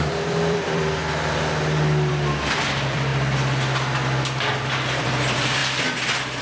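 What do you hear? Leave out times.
Skid-steer loader's diesel engine running under hydraulic load, its revs shifting up and down as the rotating fork tips a demolition cart.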